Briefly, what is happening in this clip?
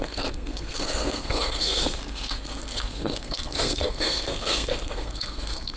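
Clear plastic gloves crinkling as hands pull apart a pan-fried stuffed flatbread, with scattered sharp crackles from the crisp crust tearing, plus chewing.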